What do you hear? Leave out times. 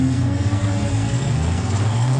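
Demolition-derby compact car engines revving hard, their pitch rising and falling over and over as the cars push and ram in the dirt.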